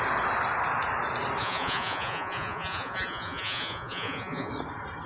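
Two small dogs, a boxer puppy and a fluffy terrier-type, scampering and scuffling on grass and dry leaves, with quick light rustles and patters from about two seconds in. Under them runs a steady background hiss that slowly fades.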